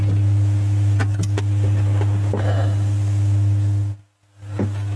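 Steady low electrical hum, with a few faint clicks and one sharper tap about two and a half seconds in. The sound cuts out completely for about half a second near the end.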